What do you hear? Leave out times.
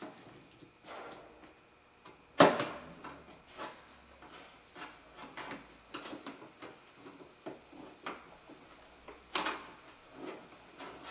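Plastic clicks and knocks from a gloved hand working the push-pin clips and plastic cowl panel below the windshield of a 2008 Toyota Highlander. Light irregular clicks.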